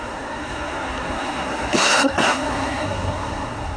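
Three quick coughs about two seconds in, over the steady hum of street traffic.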